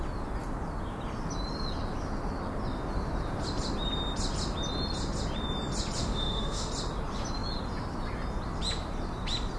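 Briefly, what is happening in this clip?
Small birds chirping in repeated bursts of short, high chirps with pauses between, over a steady low rushing noise.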